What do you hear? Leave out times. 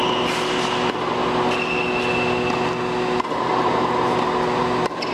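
Tennis rally on an indoor hard court.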